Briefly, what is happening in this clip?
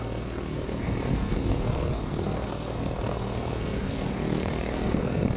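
Airbus A319 airliner's jet engines running at low power as it taxis, a steady rumble.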